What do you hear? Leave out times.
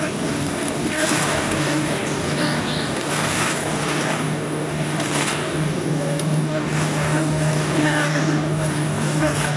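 Insects buzzing.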